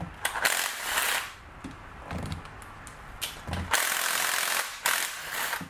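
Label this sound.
power ratchet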